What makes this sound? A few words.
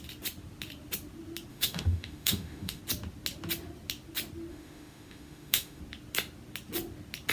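flint and steel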